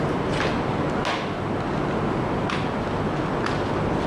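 Steady background hiss with a few light clicks and taps from hands handling a zippered charger case, its power bank and charging cable.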